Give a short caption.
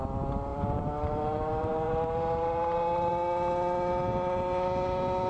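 Blaze 49cc two-stroke scooter engine running at high revs with wind noise on the microphone. Its pitch climbs steadily, holds high.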